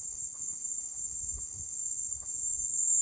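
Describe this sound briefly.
Platypleura kuroiwae (Kuroiwa's niinii cicada) singing: a loud, continuous, shrill high-pitched buzz.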